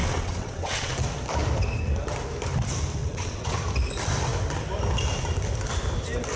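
Badminton rally in a large echoing sports hall: rackets striking the shuttlecock in a run of sharp hits, with brief squeaks of shoes on the court floor and a steady murmur of voices from around the hall.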